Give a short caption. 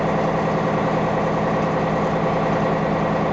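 Large cargo ship's diesel machinery running with a steady, even hum made of several low tones.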